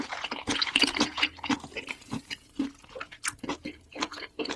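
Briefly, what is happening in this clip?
Close-miked eating of spicy seafood ramyeon: noodles and broth slurped with wet sucking noises, and chewing with many quick small wet clicks and smacks.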